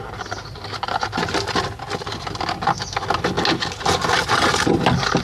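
Hands rummaging through a box of loose parts and debris, with irregular clicking, rattling and rustling that grows busier in the second half.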